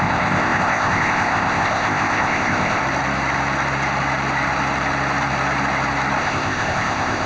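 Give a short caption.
Shibaura V52F tractor's 52-horsepower four-cylinder diesel engine running steadily under load as it pulls a rotary tiller through a wet rice paddy.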